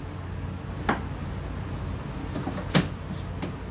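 A few sharp clicks and knocks of parts or tools being handled during hand work on a scooter. The loudest come about a second in and about three seconds in, over a steady low hum.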